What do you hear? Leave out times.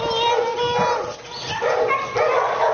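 Dogs barking, one bark after another with hardly a pause.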